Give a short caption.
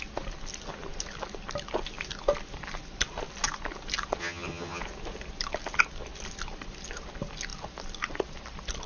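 Close-miked chewing and mouth sounds of a person eating spicy curry and rice, with many small sharp clicks and crackles. A metal spoon stirs and scrapes through the curry in a glass bowl.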